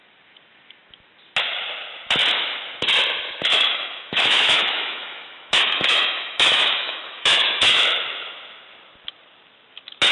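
Shotguns firing: about ten sharp reports in quick, irregular succession over six seconds, each with a short echoing tail, then one more shot after a pause of about two seconds.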